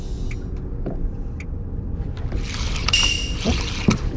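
Steady low rumble on a small fishing boat with water sloshing against the hull, a few light clicks, and a brief hiss of splashing water about three seconds in.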